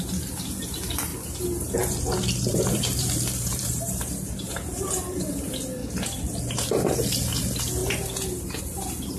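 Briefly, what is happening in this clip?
Steady high hiss of food frying in pans on the stove, with scattered clicks of metal tongs and utensils as fried onions are lifted onto burgers.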